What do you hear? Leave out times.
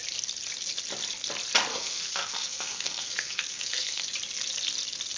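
Hot oil at 350°F sizzling and crackling steadily in an electric tabletop deep fryer.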